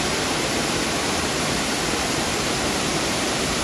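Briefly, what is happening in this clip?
A 40-foot cascading waterfall pouring over rock ledges into a plunge pool.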